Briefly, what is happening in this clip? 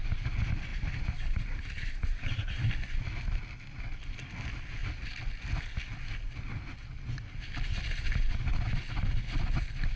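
Mountain bike rolling downhill over rough, snow-covered ground: a steady low rumble with frequent knocks and rattles as it hits bumps.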